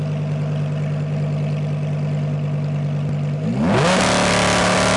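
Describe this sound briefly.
Lamborghini Huracán's V10 with a Novitec exhaust, idling steadily.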